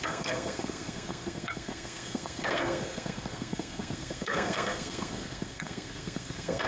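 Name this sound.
tongs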